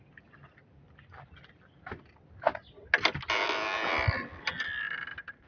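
Scattered clicks and steps, then, about three seconds in, a wooden plank gate scraping and rustling as it is pushed open for about two seconds.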